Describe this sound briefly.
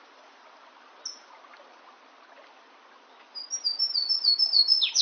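Flavescent warbler (canário-do-mato, Myiothlypis flaveola) singing: two loud songs, each opening with a run of quick high notes and building into a fast trill, with short single call notes between them. The steady rush of a stream runs beneath.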